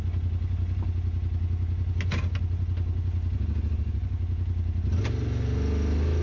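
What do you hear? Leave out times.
Yamaha Wolverine RMAX 1000's twin-cylinder engine running at low revs as the side-by-side crawls over rock.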